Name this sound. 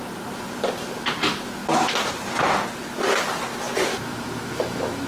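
clicks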